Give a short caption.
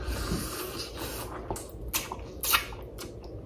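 Boiled crawfish shells cracking and snapping as they are peeled apart by hand and eaten: a string of sharp, irregular clicks.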